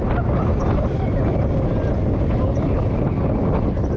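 Roller coaster train running along its track, heard from on board: a steady rumble of the wheels, with wind buffeting the microphone.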